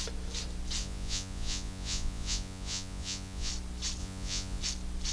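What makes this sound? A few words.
paintbrush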